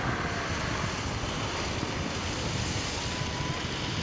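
Wind buffeting the microphone: gusty low rumbling over a steady hiss, with a faint thin whistle-like tone for about the last second.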